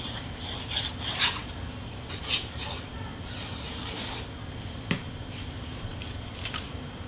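Cardstock being lifted, rubbed and pressed down by hand: soft scattered rustles and scrapes, with a sharp tap a little past the middle and a fainter one later.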